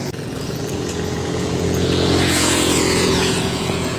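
A motorcycle engine passing close by, growing louder to a peak about two and a half seconds in and then fading away.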